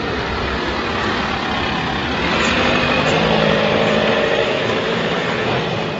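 Mercedes-Benz X-Class pickup's 2.3-litre four-cylinder turbo diesel pulling it slowly up a rocky dirt trail. It grows louder about a third of the way in and fades as the truck climbs away, with a couple of faint stone clicks under the tyres.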